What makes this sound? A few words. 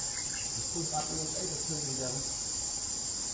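junglefowl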